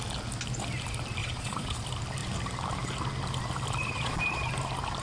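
Water poured in a steady trickle from a plastic spout into a small funnel set in a buried terracotta olla, filling it.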